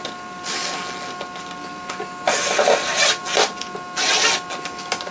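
Cordless drill running in three short bursts, driving small screws into a brass piano hinge on a wooden tabletop, with one sharp click a little after the middle.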